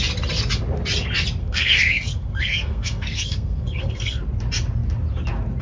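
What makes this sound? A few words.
cockatiel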